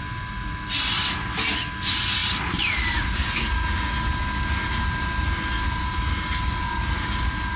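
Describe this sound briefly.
Vertical CNC machining cell working perforated brake discs: a steady machine whine at several fixed pitches.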